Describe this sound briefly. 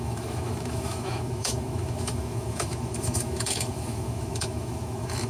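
Plastic snap clips of an Asus K53U laptop's thin screen trim bezel clicking and popping as the bezel is pried loose by hand.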